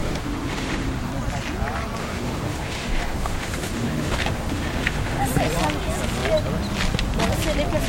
Pateo de São Miguel - Patéo de S. Miguel>> Templo>>P. Giraldo >> R.5 Outubo>> Sé
Late afternoon walk around old Evora Patéo de S. Miguel>> Templo>>P. Giraldo >> R.5 Outubo>> Sé
Évora, Portugal, 23 August 2017